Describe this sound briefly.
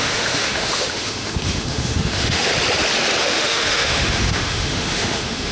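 Small sea waves washing onto a sandy shore.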